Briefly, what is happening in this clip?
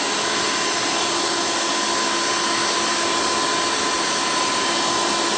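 Hoover Elite upright vacuum with a direct-air (dirty-fan) motor running in tool mode, pulling air through its hose and wand over carpet.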